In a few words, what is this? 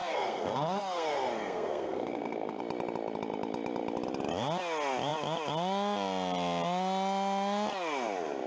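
chainsaw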